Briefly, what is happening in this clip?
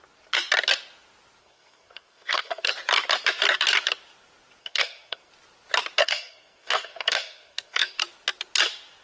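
A deer rattling call worked by hand: clacking and grinding in short bursts of rapid clicks with brief pauses between, imitating two whitetail bucks sparring to call deer in.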